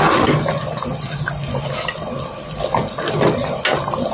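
Thick masoor dal boiling in a steel pot, soft bubbles plopping and gurgling, with a few sharp clicks of a metal ladle against the pot.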